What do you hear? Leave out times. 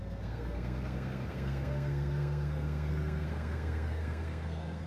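R77 diesel work locomotive of the New York subway passing close by at slow speed.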